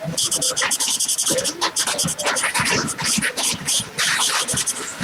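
Felt nib of a Spectrum Noir alcohol marker scratching faintly across cardstock in short colouring strokes, quick and even at first, then irregular.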